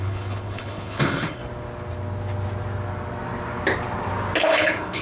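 Short handling noises at a metal workbench, a few knocks and scuffs, the loudest just after four seconds in, over a faint steady low hum.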